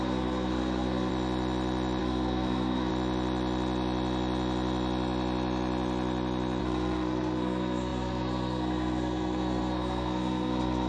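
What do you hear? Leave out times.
Electric high-pressure inflation pump running steadily with a loud, even motor hum as it inflates an inflatable boat's tubes through its hose.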